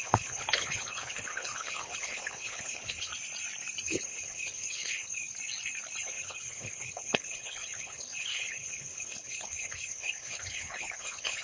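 Pan of beef stew simmering over a wood fire, with scattered crackles and clicks, set against a steady high-pitched chirring.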